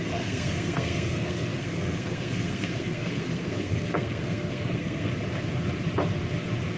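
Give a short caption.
Sliced luffa (gambas) sizzling in a frying pan as it is stir-fried with a wooden spatula, the spatula knocking sharply against the pan a few times.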